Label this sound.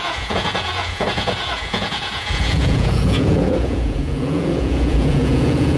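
car engine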